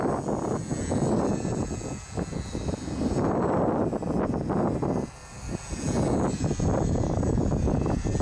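Strong wind buffeting the microphone in gusts, easing briefly twice, over the faint, high, steady whine of a UMX Sbach 342 ultra-micro electric RC plane's motor and propeller.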